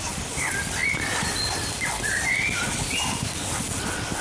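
Thick stew bubbling and plopping in a titanium mug over a small wood fire as it is stirred with a stick, with light crackling. Several short, high chirps that rise and fall are heard through the middle.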